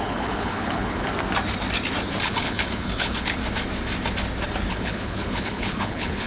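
A kitchen knife cutting potatoes on a wooden cutting board: a quick run of short scraping strokes, several a second, starting about one and a half seconds in.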